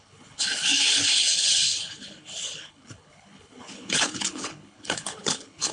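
Thread pulled through the stitching holes of a leather handle grip, a long rasp about half a second in and a shorter one after it, followed by small clicks and rustles as the needle is worked through the leather.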